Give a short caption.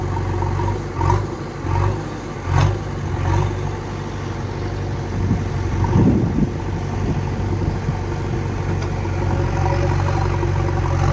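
Diesel engine of heavy farm machinery running steadily at idle.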